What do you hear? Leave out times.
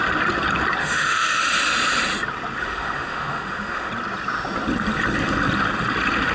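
Scuba diver breathing through a regulator underwater.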